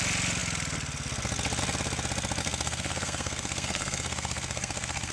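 Small old tractor's engine running, heard close beside its upright exhaust stack, with a fast, even pulse of firing strokes. Its note shifts and grows a little louder near the end.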